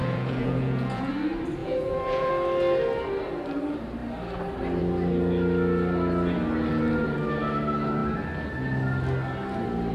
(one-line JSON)
{"title": "Südviertel, Essen, Deutschland - essen, philharmonie, alfred krupp concert hall, orchestra rehearsal", "date": "2014-06-03 12:00:00", "description": "Im Alfred Krupp Saal der Philharmonie Essen. Der Klang einer Probe des Sinfonieorchesters Teil 3 - Ende der Probe - Pause\nInside the Alfred Krupp concert hall. The sound of a rehearsal of the symphonic orchestra - part 3 - end of the rehearsal - break\nProjekt - Stadtklang//: Hörorte - topographic field recordings and social ambiences", "latitude": "51.45", "longitude": "7.01", "altitude": "104", "timezone": "Europe/Berlin"}